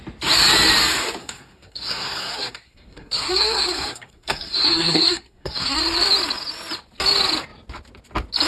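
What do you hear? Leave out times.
Cordless drill driver with a 1/4-inch nut-driver bit backing out the screws of a refrigerator's rear access cover. It runs in about eight short bursts with pauses between, its pitch rising and falling within each burst.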